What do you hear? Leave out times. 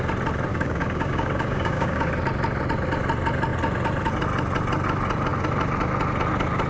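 Two-stroke Vespa PX scooter engine running steadily.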